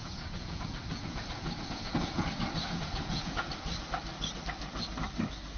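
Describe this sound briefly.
1916 Hudswell Clarke saddle-tank steam locomotive running slowly past, steam hissing with clicks and clanks from its wheels and motion.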